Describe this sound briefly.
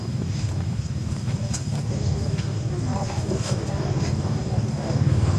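A steady low rumble with faint voices a few times and a thin, steady high-pitched whine, plus a few light clicks.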